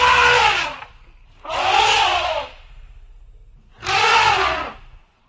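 Elephant trumpeting: three blasts, each about a second long and about two seconds apart, with a brassy pitch that rises and then falls.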